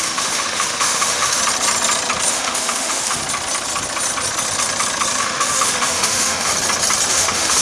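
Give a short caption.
Diesel farm tractor engine idling with a steady knocking beat.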